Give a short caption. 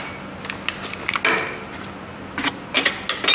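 Pneumatic impact wrench run in several short hammering bursts, its pitch falling as it spins down after some of them, with metal clanks between: the rear lower engine mount bolts and their bracket bolts are being undone.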